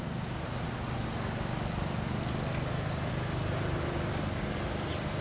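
An engine running steadily with a low, even hum, swelling a little louder midway.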